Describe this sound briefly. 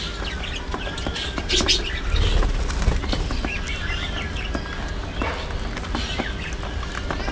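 Budgerigars chirping while they eat seed from a tray, with many small clicks of seeds being husked.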